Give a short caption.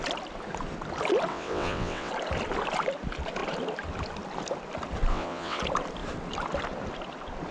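Shallow stream water sloshing and splashing close by as someone wades slowly through it.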